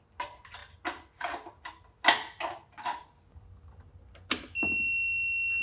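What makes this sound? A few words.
multimeter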